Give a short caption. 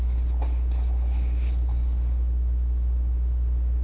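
A steady low hum, the loudest thing throughout.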